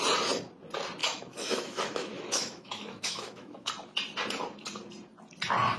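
Close-miked eating sounds: wet chewing, lip-smacking and sucking as a man bites meat off a poached whole chicken and tears it apart by hand, in a dense run of short smacks with a louder burst about five and a half seconds in.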